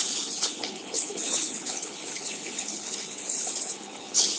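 Water boiling in an open pressure cooker, a steady bubbling with a few short louder splashes as soaked rice is tipped into it.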